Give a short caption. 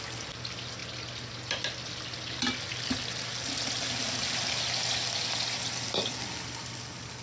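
Eggplant pieces deep-frying in hot oil in a carbon-steel wok: a steady sizzle as they are oil-blanched (油通し), the quick hot-oil pre-fry for mapo eggplant.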